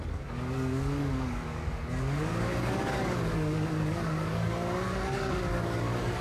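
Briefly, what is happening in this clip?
Can-Am Maverick side-by-side's Rotax V-twin engine driven hard, heard from inside the cabin, its revs climbing and dropping again and again through the gears and bends. A single sharp knock comes late on.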